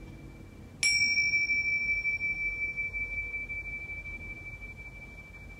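A small handheld metal chime struck once about a second in: one clear, high ringing tone that holds and slowly fades over several seconds. The fainter ring of an earlier strike at the same pitch dies away before it.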